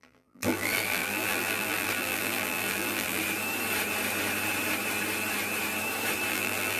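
Electric mixer grinder running, its small stainless-steel jar grinding mango, ginger and green chillies with a little water into a paste. The motor starts about half a second in and rises quickly to a steady high whine that holds evenly.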